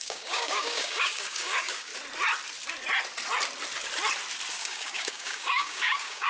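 Small dog barking in short, sharp yaps at hands splashing water in an inflatable pool, over the steady hiss of the splashing; the barks come faster near the end.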